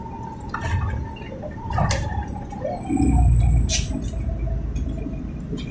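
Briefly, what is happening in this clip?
Inside a LiAZ 5292.67 city bus on the move: its YaMZ-53624 gas engine and road noise make a steady low rumble, with sharp rattles and clicks from the body and fittings and a faint wavering whine.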